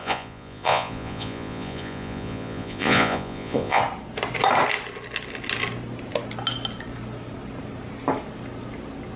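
Kitchen clatter as parfait toppings are added: plastic pop-top canister lids clicking open and shut, containers knocking on the counter and small clinks against a glass bowl. It comes as separate sharp clicks, with a dense run of them in the middle.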